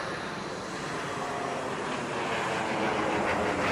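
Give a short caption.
Fighter jet engine noise: a steady jet roar that swells as a jet draws closer, with a sweeping, phasing sound as it gets louder.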